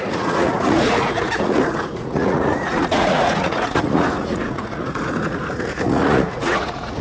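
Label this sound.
skateboard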